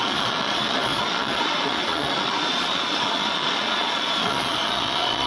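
Power grinder cutting through steel, running steadily with a high motor whine that wavers and dips slightly as it loads in the cut.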